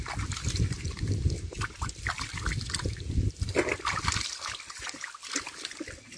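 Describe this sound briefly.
Tomatoes being washed by hand in a metal basin of water.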